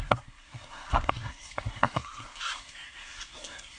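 An inner tube sliding down a wet inflatable vinyl water slide, with thumps and jolts as it bumps along, loudest near the start and about a second in, and a few short squeaks.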